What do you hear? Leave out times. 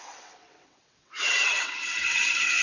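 A man's slow, deliberate deep breath through pursed lips.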